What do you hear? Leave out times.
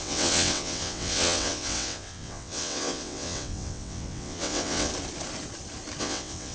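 Skis hissing and scraping over groomed snow, with wind rushing over the microphone during a fast run.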